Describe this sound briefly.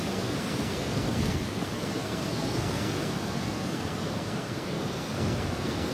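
A steady, even rush of rain and moving water, with light rain falling on a swimming pool.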